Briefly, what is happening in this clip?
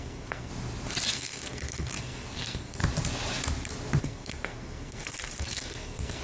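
Keyboard keys clicking in short runs as a password is typed, mixed with several bursts of rustling, crinkling noise.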